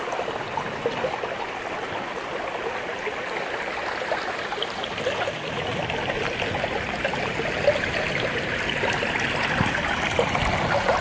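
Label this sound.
stream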